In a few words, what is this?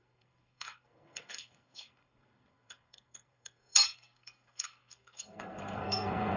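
drill press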